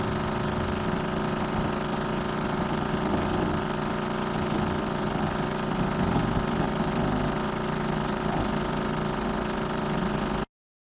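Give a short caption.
Audio recording played as a strange radio-telescope RF signal.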